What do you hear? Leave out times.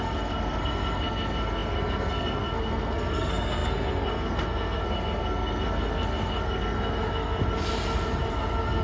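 Class 66 diesel locomotive's EMD two-stroke V12 engine running with a steady drone as it moves slowly past.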